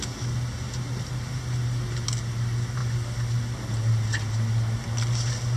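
A steady low hum runs throughout, with a few short, sharp taps of chickens pecking at a hanging cabbage.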